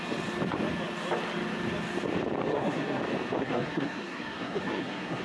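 Komatsu forklift engine running steadily, with a couple of sharp knocks and a spell of clattering rattles in the middle as the forklift is maneuvered.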